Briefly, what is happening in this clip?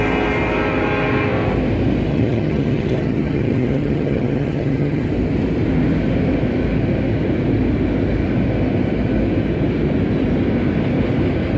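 Freight train's railcars rolling steadily past at close range, a continuous rumble and rattle of wheels on rail.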